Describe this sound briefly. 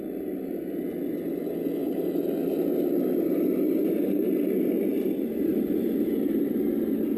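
EssOne sound module playing a simulated truck diesel engine through the small speaker of a Tamiya CC-01 Unimog RC model as it drives.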